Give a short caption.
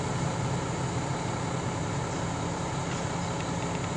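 Crane engine running with a steady low drone.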